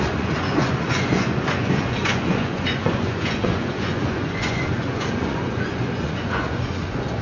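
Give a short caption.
A double-stack intermodal container train rolls past on well cars: a steady rumble of steel wheels on the rails.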